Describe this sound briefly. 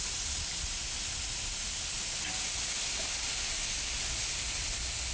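Marinated kalbi beef short ribs (flanken cut) sizzling on a hot grill grate.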